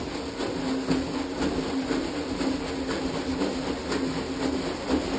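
Rinse water sloshing and churning inside the plastic waste holding tank of a Camco 41545 portable cassette toilet as it is shaken hard back and forth to loosen residue.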